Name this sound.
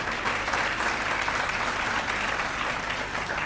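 crowd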